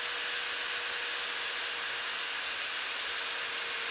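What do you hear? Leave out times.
Magnetic drill running steadily with a constant whine as its center drill cuts a starter hole into a metal square tube.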